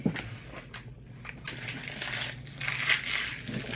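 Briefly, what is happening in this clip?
Chewing and wet mouth noises from a mouthful of chewy candy cubes, coming in uneven bursts.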